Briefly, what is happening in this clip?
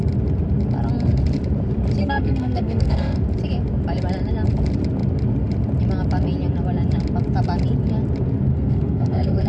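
Steady low rumble of road and engine noise inside a moving car's cabin, with a woman's voice talking over it at times.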